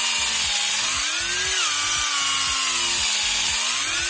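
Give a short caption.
Electric hand drill boring into a metal clutch drum.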